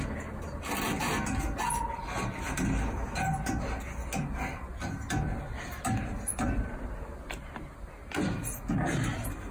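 Scattered light clicks and knocks as a child swings hand over hand along metal playground monkey bars, with one sharp knock about eight seconds in.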